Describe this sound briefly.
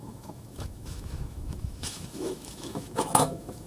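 Small handling noises of wires and a soldering jig: light clicks, taps and scrapes.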